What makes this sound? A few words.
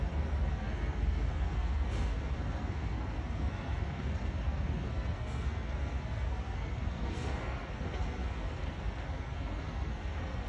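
fire engine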